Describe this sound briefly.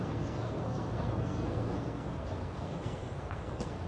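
Horse's hooves on the dirt racetrack over a steady low outdoor rumble.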